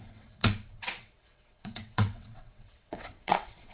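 Hard plastic card holders and a clear plastic case being handled and set down on a table: a run of about six sharp clicks and taps at uneven intervals.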